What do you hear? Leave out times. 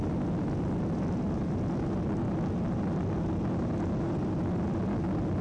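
Boeing 737 cabin noise during the climb after takeoff: the jet engines and rushing air make a loud, steady rumble, heaviest in the low range, heard from inside the cabin.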